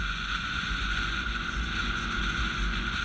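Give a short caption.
Steady rush of wind and road noise from a 2010 Honda CR-V driving at speed, with a heavy low rumble of wind buffeting the microphone and a constant high-pitched whine running through it.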